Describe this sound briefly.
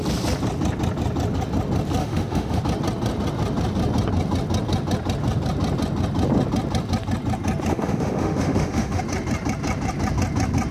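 A small wooden fishing boat's engine running steadily, with a fast, even firing rhythm.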